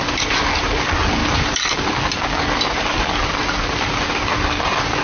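Gloved hands fitting a plastic throttle cam onto a two-stroke mower carburetor: a few faint plastic clicks and handling sounds, one sharper click about two seconds in, over a steady hiss of rain and a faint low hum.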